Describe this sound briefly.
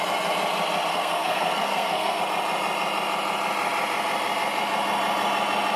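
Radio-controlled scale tractor unit running with a steady engine sound.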